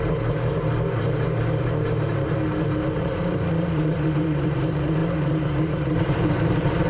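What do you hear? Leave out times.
Kawasaki 1100 two-stroke triple jet ski engine running steadily.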